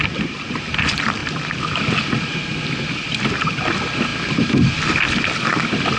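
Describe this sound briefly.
Kayak paddling through floodwater: the paddle dips and splashes now and then, and water washes along the plastic hull.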